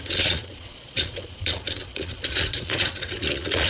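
Close handling noise: irregular rubbing and scratching with scattered small clicks, as makeup items or the phone are handled near the microphone.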